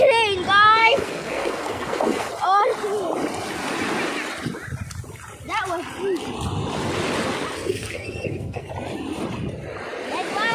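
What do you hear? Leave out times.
Sea water splashing and sloshing in the shallows as a child wades and plays.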